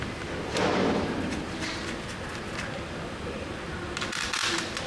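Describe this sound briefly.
Clicks and clacks of a metal fender-eliminator bracket and a plastic tail piece being handled and fitted together.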